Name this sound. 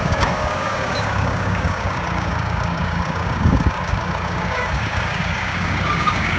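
tractor engine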